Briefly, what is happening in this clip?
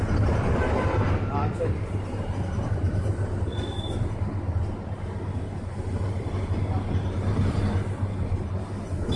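Inside a moving bus: the engine's steady low drone with road noise from the tyres, heard through the cabin.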